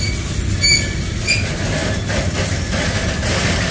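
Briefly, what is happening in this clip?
Freight train cars, mostly covered steel-coil cars, rolling past: a steady heavy rumble of steel wheels on rail, with scattered clanks and a few brief high wheel squeals.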